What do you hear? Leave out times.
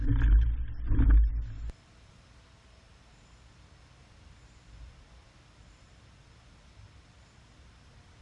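2020 Chevrolet Tahoe driving over alternating speed bumps, heard at the hitch bike rack.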